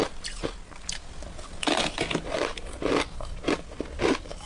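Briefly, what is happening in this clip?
Crushed ice being bitten and chewed: a dense, continuous run of hard crunches.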